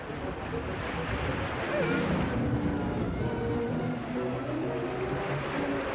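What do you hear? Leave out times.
Rushing whitewater of a river rapid, with wind and rumble on the camcorder microphone as the canoe runs it.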